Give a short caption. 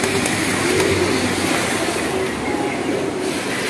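A crowd of caged domestic pigeons cooing continuously in a low, overlapping murmur, with repeated bursts of wing flapping as birds flutter about inside the cage.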